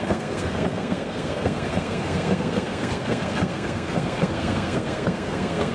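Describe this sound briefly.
A train rolling through at speed, its wagons clattering steadily over the rail joints.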